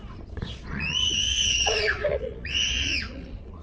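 A small girl screaming, two long high-pitched shrieks: the first starts about a second in and lasts over a second, the second is shorter and comes near the end.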